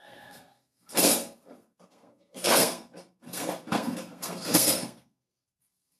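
Someone rummaging and handling objects, a string of short scraping, clattering noises. The loudest come about a second in and again around two and a half seconds in, followed by a longer run of them.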